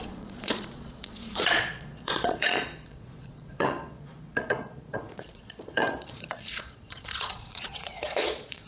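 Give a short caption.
Plastic wrapping crinkling and tearing as it is stripped off wooden chair legs, with many sharp clacks of the wooden legs knocking together as they are handled and stacked.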